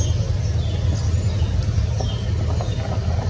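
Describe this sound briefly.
A steady low rumble.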